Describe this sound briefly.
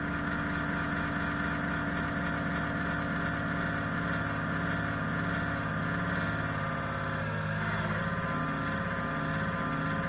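Ig-Max 1607 500W PC power supply running: a steady mechanical hum with several whining tones layered over it, the pitches shifting slightly a few times.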